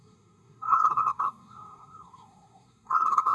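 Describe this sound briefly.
Zebra dove (perkutut) cooing: a steady run of rolling, trilled coos around 1 kHz.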